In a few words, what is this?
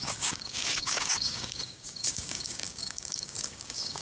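insect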